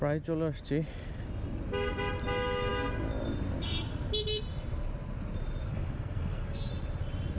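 Vehicle horns honking in dense street traffic: one long toot about one and a half seconds in, then a shorter, higher toot about a second later, over a steady low rumble of traffic and riding noise.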